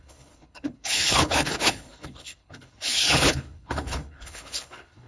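Power drill boring through a sheet-metal patch on a truck cab floor, in two short bursts about two seconds apart, with clicks and taps of handling in between.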